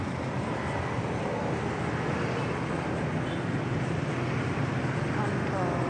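A steady, even rumble of outdoor background noise like passing road traffic, with faint voices near the end.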